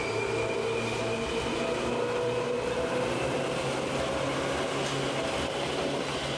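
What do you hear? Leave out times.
Electric commuter train of the Seibu Shinjuku Line passing over a level crossing, its motors whining and slowly rising in pitch as it gathers speed over a low rumble of wheels on rail.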